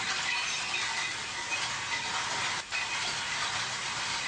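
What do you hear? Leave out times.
A steady, dense hiss that starts abruptly.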